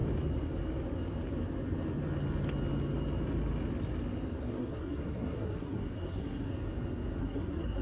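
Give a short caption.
Steady low rumble of a jet airliner's engines heard from inside the passenger cabin.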